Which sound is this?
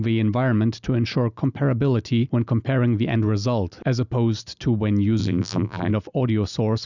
Speech > Solo speech
Voice for Audio Recording Test Comparison
Voice recording for testing recording setups. "This is an audio recording of my voice for audio recording testing purposes so that it can be played back on an audio playback device to ensure a consistent audio subject while changing the environment to ensure comparability when comparing the end result, as opposed to when using some kind of audio source that is likely to be inconsistent."
speaking, talking, vocal